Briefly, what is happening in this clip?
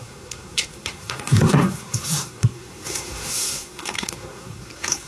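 Cables and their plugs being handled and connected: plastic rustling, scattered clicks and a few light knocks.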